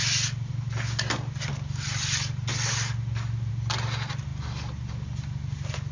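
Hands handling a plastic pop-up pirate barrel toy: several short plastic scrapes and a few clicks as the plastic swords are pulled out of the barrel and the pirate figure is pressed down. A steady low hum runs underneath.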